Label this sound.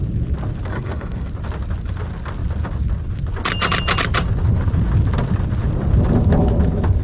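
thunderstorm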